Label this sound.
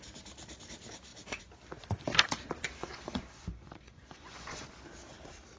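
marker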